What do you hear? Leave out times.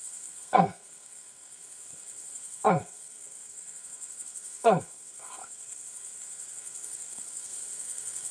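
Insects, likely crickets, chirring steadily in a high, even band.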